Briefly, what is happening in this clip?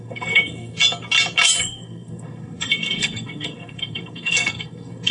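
Metal clinking and rattling of bolts and a wrench against a steel tractor subframe as it is bolted in place, in short spells of rapid clicks and taps.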